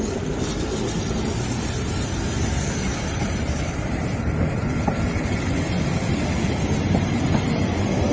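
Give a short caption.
The Train Jaune, a yellow electric metre-gauge train, rolling slowly past.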